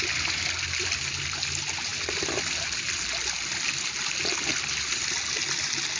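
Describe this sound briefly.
A thin waterfall pouring down a rock face and splashing onto stones.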